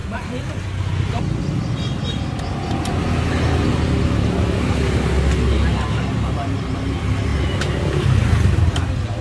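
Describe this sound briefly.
A steady low engine hum, with indistinct voices and a few sharp metallic clicks.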